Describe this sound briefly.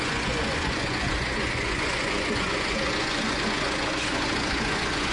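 Truck engine idling steadily, a constant low running sound, with faint voices in the background.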